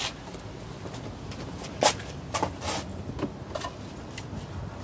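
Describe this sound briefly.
Irregular light clicks and clinks of metal parts and tools being handled in a car's engine bay as gloved hands work at the exhaust manifold.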